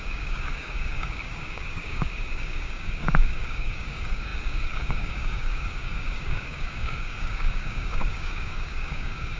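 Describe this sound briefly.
Shallow rocky creek running over stones, a steady rushing hiss with a low rumble underneath, broken by a few sharp clicks, likely steps or knocks on rock.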